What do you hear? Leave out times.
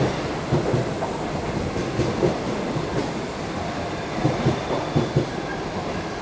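Type 25Z passenger coaches of a locomotive-hauled train rolling past. Their wheels clatter over the track in repeated heavy thumps, often in close pairs, over a steady rumble.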